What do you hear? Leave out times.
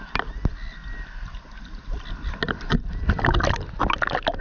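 Shallow seawater sloshing and lapping around a handheld camera held at the surface, with short splashes and knocks as it moves through the water.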